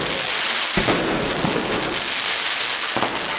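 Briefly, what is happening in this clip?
Aerial fireworks going off: dense crackling from bursting stars.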